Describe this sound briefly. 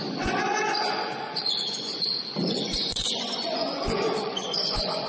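Basketball game in a gym: sneakers squeaking on the hardwood in short high chirps, the ball thudding on the floor several times, and players calling out.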